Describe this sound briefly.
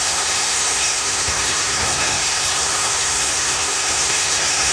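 Corded electric paddle mixer running steadily in a bucket, stirring powdered tile adhesive into water.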